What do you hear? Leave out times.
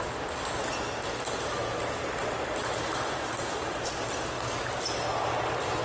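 Table tennis ball clicking: sharp single ticks off the bats and table during play.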